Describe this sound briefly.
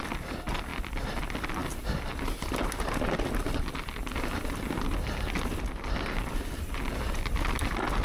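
Mountain bike riding fast down a rough, frosty dirt singletrack: steady tyre noise on the ground, with constant rattling and knocking from the bike over the bumps.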